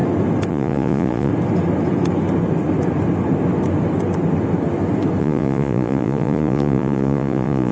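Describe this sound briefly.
Jet airliner cabin noise from a seat over the wing: a steady rush of engines and airflow with a constant hum, recorded at cruise altitude.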